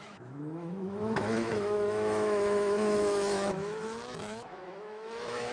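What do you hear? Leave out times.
Rally car engine revving up and down through the gears, with tyres skidding on loose ground, in several short pieces that cut off suddenly one after another.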